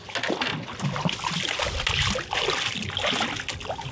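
A hooked redfish splashing and thrashing at the water's surface beside the boat as it is grabbed and lifted out by hand. The splashes are irregular and sharp, starting about a second in.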